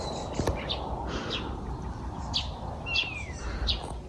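Small birds chirping with short repeated calls and one falling whistle, over a low, steady wind rumble. A single sharp click just under a second in is the loudest sound.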